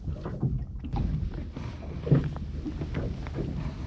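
Small fishing boat on the water: a steady low rumble with scattered knocks against the hull and gear, and one louder thump about two seconds in.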